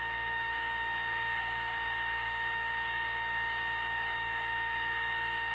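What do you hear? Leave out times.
Homemade pulse motor running steadily on 12 volts, its pulsed drive coils giving off a continuous high-pitched electrical whine made of several pure tones, with a low hum under it.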